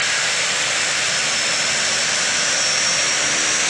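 Pilatus PC-6 Porter's turboprop engine running on the ground: a steady hiss with a thin, high turbine whine that creeps slowly upward in pitch.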